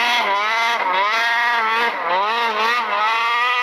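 Snowmobile engine revving, its pitch rising and falling again and again with the throttle, with a short dip about two seconds in.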